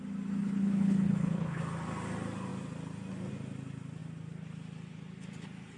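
A motor vehicle's engine going past, swelling to its loudest about a second in and then slowly fading.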